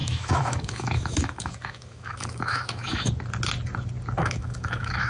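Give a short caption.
A cat eating soft grated carrot with bonito flakes from a bowl: faint, irregular chewing and small smacking clicks of its mouth.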